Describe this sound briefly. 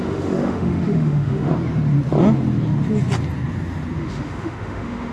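A motor vehicle's engine passing close by on the road.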